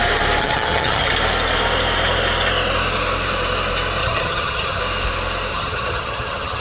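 New Holland farm tractor's diesel engine running steadily under load as it pulls a disc harrow through dry soil, slowly growing fainter as the tractor moves away.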